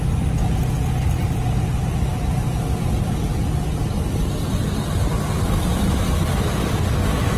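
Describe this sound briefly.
Freightliner Cascadia semi truck's diesel engine running steadily under load with road noise, heard from inside the cab as it climbs a curving ramp.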